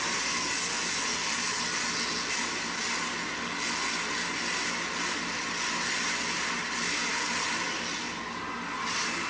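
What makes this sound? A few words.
monster truck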